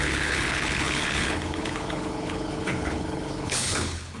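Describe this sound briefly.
Jinshao programmable pattern sewing machine stitching a quilting pattern at speed, the needle chattering in long runs that ease off between stretches, over a steady motor hum.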